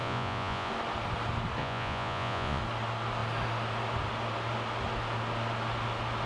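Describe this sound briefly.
Electric fan running with a steady low hum and airy rush.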